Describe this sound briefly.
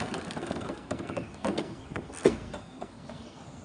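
Footsteps on a brick-paved path with handling of a hand-held camera.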